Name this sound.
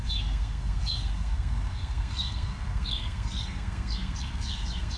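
bird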